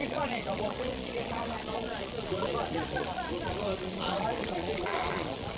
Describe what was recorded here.
Very Hot weather, Yacht, Lake voice, Tourists, Zoom H2n MS+XY